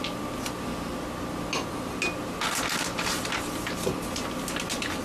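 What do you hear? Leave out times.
Light clicks and taps of a plastic measuring spoon scooping powdered sugar from its bag and tipping it into a glass bowl.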